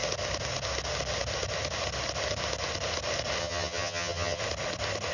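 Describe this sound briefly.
P-SB11 spirit box (ghost box) sweeping through radio stations: a steady hiss of radio static broken by rapid, even ticks as it jumps from station to station.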